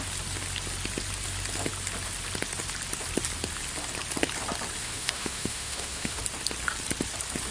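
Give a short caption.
Steady rain falling, with many single drops ticking close by over an even hiss.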